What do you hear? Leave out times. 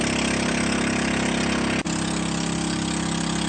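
Small boat's gasoline engine running steadily, loud and close.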